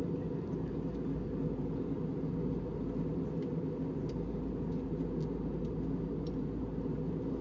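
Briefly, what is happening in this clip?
Steady low rumble of an airliner cabin in flight, the engine and airflow noise heard from a window seat, with a few steady low hums under it.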